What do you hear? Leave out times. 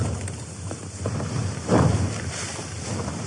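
Wind gusting against a tent, the nylon flysheet flapping and buffeting, heard from inside the tent.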